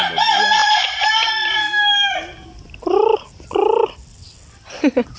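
A rooster crows once, a long call that trails down in pitch at the end, followed by two short calls from the chickens in the pen.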